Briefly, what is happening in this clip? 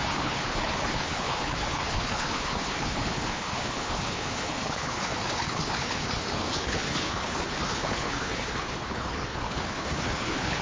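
Road traffic on rain-wet streets.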